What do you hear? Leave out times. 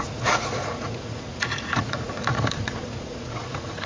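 Plastic LEGO bricks clicking and knocking as they are handled and snapped together by hand: an irregular scatter of small sharp clicks, a few of them louder snaps.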